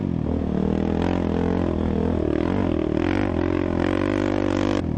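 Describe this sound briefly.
Sport quad (ATV) engine running under way at a steady speed.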